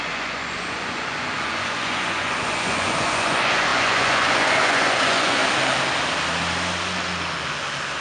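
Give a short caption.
Heavy diesel vehicles driving past on a wet road.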